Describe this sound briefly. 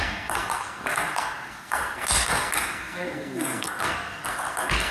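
Table tennis ball in a long rally.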